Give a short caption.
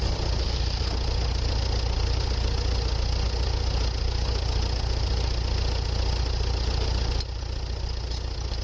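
Engine of a tank-tracked VW Beetle running steadily under load while it pulls a stuck tractor free.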